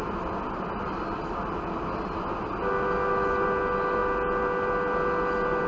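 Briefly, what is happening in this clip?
Steady road and tyre noise heard inside a moving car.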